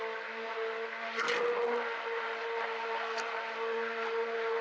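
Handheld stick blender running steadily with an even motor hum, its head submerged in soap batter and blending it toward a pudding-like trace. The sound briefly turns louder and rougher about one and a half seconds in.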